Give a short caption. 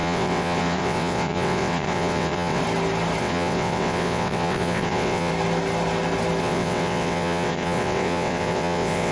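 Horizontal band sawmill running steadily: an even mechanical hum and whine from its electric drive motor and blade, without letting up.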